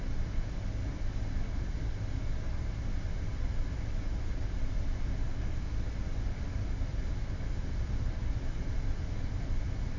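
Steady low rumble with a faint hiss, unchanging throughout: background room noise picked up by the microphone.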